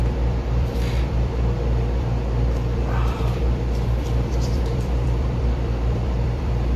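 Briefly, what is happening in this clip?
Steady low machine hum in a small workshop, with a few faint crackles as masking tape is peeled off a painted 3D-printed helmet.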